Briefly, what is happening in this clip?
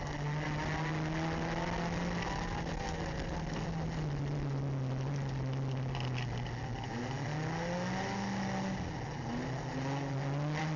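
Race car's engine heard from inside the cabin, its note rising and falling as the driver accelerates and lifts off.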